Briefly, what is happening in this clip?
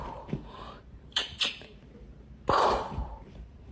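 Mock gunshots for a finger-gun game.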